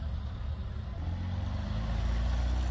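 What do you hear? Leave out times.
Air-cooled flat-four engines of vintage Volkswagen Type 2 buses running as they roll slowly past.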